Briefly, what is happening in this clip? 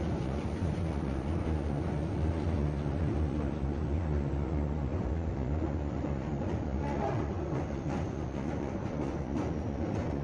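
A British Rail Class 26 diesel locomotive's Sulzer six-cylinder engine working hard under load, with wheel and rail noise, heard inside a tunnel.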